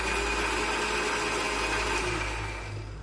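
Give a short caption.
Electric mixer grinder with a stainless steel jar blending cooked tomato chutney into a smooth paste.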